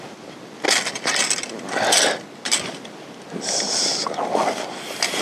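Pole pruner cutting a branch in an apple tree: a sharp snap about half a second in, followed by several shorter crackling and scraping noises of wood and twigs.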